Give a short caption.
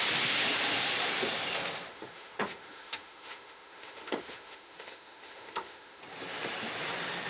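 Canoe hull scraping and knocking as it is pushed off the bank into the water.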